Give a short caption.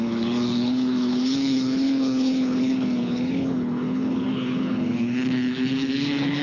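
Several race car engines running hard on an ice track, their pitch rising and falling as the cars accelerate and lift, with a steady hiss over them.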